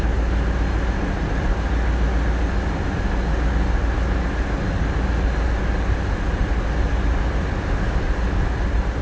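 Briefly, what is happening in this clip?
Tugboat's diesel engines running steadily, a deep rumble with a faint steady whine, heard inside the wheelhouse.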